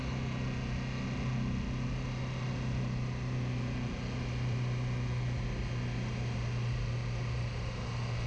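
A 4x4's engine running at steady revs under load while wading through deep river water, with the bow wave rushing and splashing over the bonnet. The sound starts and stops abruptly.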